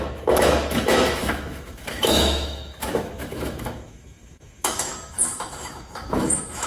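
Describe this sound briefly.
Metal parts clinking and knocking as they are handled: an irregular run of sharp knocks and clatters.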